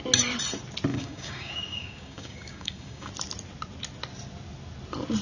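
Close-up wet chewing and mouth sounds of someone eating spicy fried instant noodles, with scattered sharp clicks and a loud cluster of them about half a second in.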